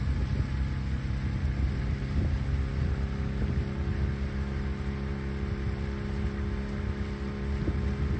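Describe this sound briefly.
Outboard motor of a small boat running steadily at a constant pitch, with wind buffeting the microphone in gusts.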